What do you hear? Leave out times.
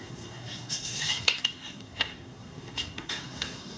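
Light metallic clicks and scraping as a Sheridan Streak air rifle's greased pump rod is worked in the pump tube.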